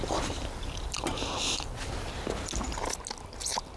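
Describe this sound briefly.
A man chewing a mouthful of wild garlic (ramsons) leaves close to the microphone, with irregular short clicks from the chewing.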